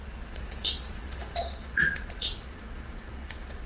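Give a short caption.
Computer mouse clicking over quiet room tone: scattered faint single clicks.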